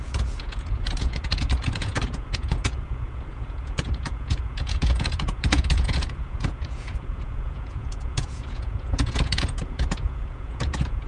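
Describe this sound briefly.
Computer keyboard typing: a quick, irregular run of key clicks that pauses briefly now and then, over a steady low hum.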